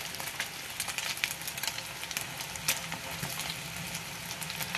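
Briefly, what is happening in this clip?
Chicken-and-egg patties frying in hot oil in a skillet: a steady sizzle with many small crackling pops.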